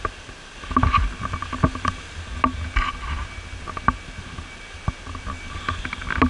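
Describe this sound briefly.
Handling noise from a GoPro camera being picked up and moved about.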